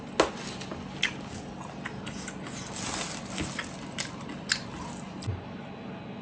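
Close-up eating sounds: chewing and biting, with a series of short sharp clicks and soft squishes as rice and fish paste are mixed and eaten by hand.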